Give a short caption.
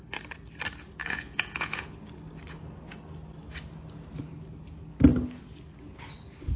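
Handling noise as a plastic mounting bracket is fitted onto an LED fog light pod with gloved hands.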